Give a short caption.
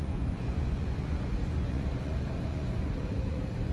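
R142 subway train on the 3 line creeping toward the platform, a steady low rumble and hum filling the underground station.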